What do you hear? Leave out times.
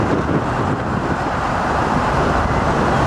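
Steady rushing jet engine noise of a twin-engine airliner landing and rolling out on the runway, mixed with wind on the microphone.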